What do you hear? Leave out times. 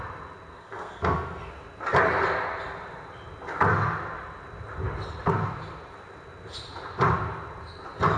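Squash rally.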